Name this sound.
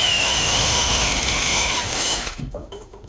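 power drill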